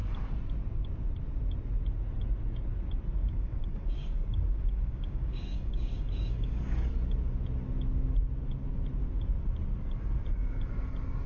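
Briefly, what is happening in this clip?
Steady low rumble of engine and tyre noise heard inside a moving car's cabin.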